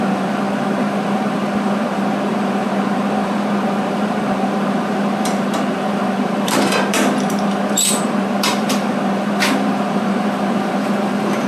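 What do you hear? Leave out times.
MIG welder tack-welding a sheet-steel patch panel into a pickup bedside.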